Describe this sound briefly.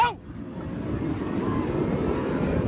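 A motor vehicle.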